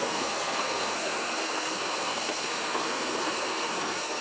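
Steady hiss of escaping steam from JNR Class C61 steam locomotive No. 2, even and continuous with no exhaust beats.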